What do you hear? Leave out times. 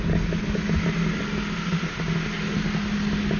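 Steady low hum of the Removu R1 gimbal's motors, two close droning tones picked up by the GoPro mounted on it, over a haze of city street noise.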